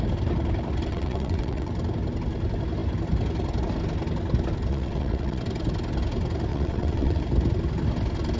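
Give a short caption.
Class 37 diesel locomotive's English Electric V12 engine running steadily as it hauls the train, with the rumble of the moving train, heard from an open window of the coach behind it.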